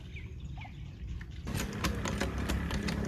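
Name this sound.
pouring water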